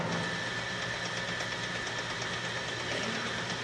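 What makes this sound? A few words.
lathe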